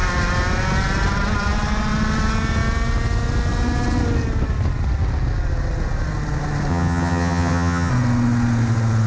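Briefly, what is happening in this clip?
IAME KA100 100cc two-stroke kart engine, heard onboard under racing load.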